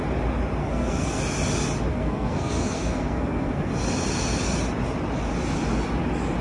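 A person breathing close to the microphone, about four breaths each lasting around a second, over a low rumble. Two short squeaks near the end.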